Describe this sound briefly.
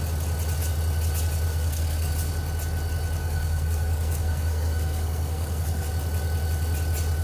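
Diesel locomotive of the New York, Susquehanna & Western idling with a steady low drone.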